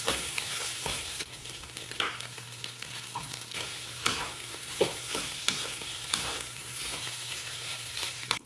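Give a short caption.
Fried rice sizzling in a nonstick wok as a wooden spatula stirs and scrapes it, with frequent sharp clicks of the spatula on the pan.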